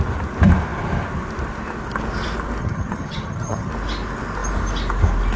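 Maltese dog pawing at and knocking against a wire pen panel, asking to be let out, with faint short high whimpers scattered through. A knock is heard about half a second in, and another near the end.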